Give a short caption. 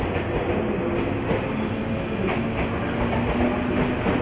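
JR West 117 series electric train pulling away from the platform. Its traction motors hum with several tones that climb in pitch as it accelerates.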